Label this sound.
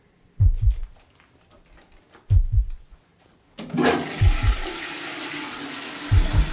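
toilet flush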